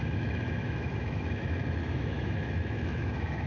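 Steady wind rush and engine and road noise from a vehicle driving at speed, heard at an open side window, loud and unbroken with a deep rumble.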